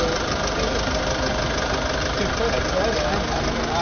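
A car engine idling close by, a steady low hum, with faint voices of a crowd in the background.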